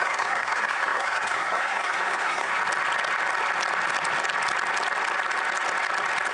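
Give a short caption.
A large crowd applauding in a sustained ovation, many hands clapping densely and steadily at an even level.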